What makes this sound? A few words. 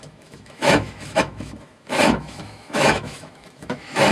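knife whittling wood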